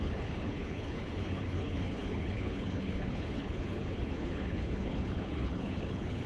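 Steady background rumble of urban traffic and ambient noise, even and unbroken.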